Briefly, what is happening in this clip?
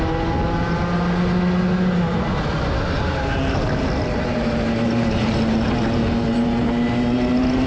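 Rotax two-stroke kart engine racing at full throttle. Its pitch climbs slowly.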